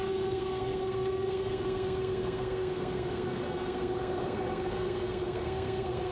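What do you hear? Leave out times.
Aircraft motor and propeller running at a steady cruise, heard from a camera on board, over a constant rush of air. Its tone holds one pitch with only slight wavers.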